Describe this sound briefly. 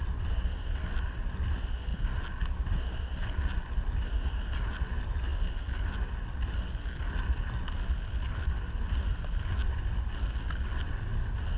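Inline skate wheels rolling on a rough tarmac path, a steady rumble with gentle rhythmic swells from the skating strides, and wind on the microphone.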